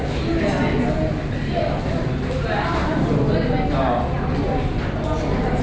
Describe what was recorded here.
Child with mom, In the fast food inside, voice conversation, Sony PCM D50 + Soundman OKM II